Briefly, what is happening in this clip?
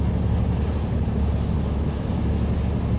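Low, steady drone of marine diesel engines from a container ship and its tugboat moving slowly through the harbour, with some wind noise on the microphone.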